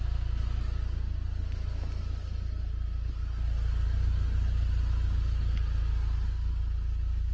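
UAZ off-road vehicle driving, its engine running with a steady low rumble and road noise, heard from inside the cab. The engine eases briefly about two and a half seconds in, then pulls again.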